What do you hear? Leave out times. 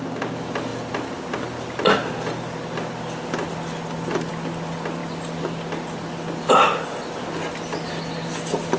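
A few light clicks and knocks.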